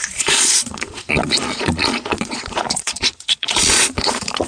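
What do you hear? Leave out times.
Close-miked mukbang eating sounds: a man biting, crunching and chewing food in a steady, irregular run of crunches and mouth noises.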